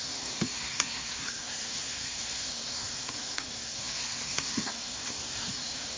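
Steady outdoor hiss with scattered faint clicks and a few soft low knocks.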